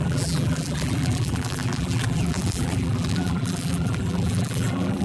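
Walking in plastic slide sandals on a concrete path, with scattered sharp clicks and scuffs of the steps, the loudest about two and a half seconds in. A steady low hum runs underneath.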